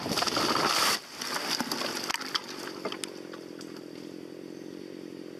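A felled conifer's top crashing down: a loud rush of branches and needles swishing past, which cuts off suddenly about half a second in as the tree lands. Then scattered sharp snaps of twigs over a chainsaw running steadily at idle.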